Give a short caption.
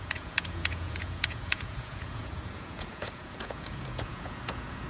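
Scattered metallic clicks and clinks of tools and engine hardware being handled.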